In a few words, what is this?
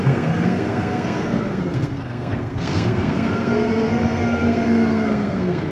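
backhoe loader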